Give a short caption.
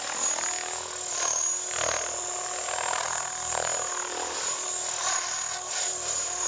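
Electric Align T-Rex RC helicopter fitted with a single rotor blade.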